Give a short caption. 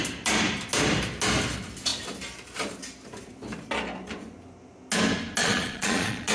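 Hammer blows on the rusted sheet-metal ash pan of a steam locomotive, struck upward from underneath.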